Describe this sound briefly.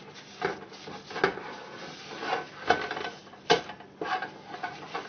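Paper towel rubbing melted clarified butter over a warm cast iron skillet, with scattered light clinks and knocks of the pan.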